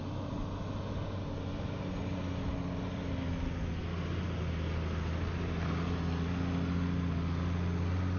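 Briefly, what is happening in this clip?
Toyota LandCruiser 100 Series 4WD engine working hard up a steep dirt climb.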